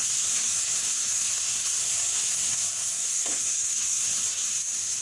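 Onion, tomato and garlic dressing sizzling steadily in a nonstick frying pan while a wooden spatula stirs and pushes it around.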